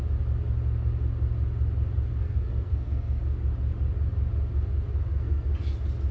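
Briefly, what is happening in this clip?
Tugboat's diesel engines running steadily, heard inside the wheelhouse as an even low rumble.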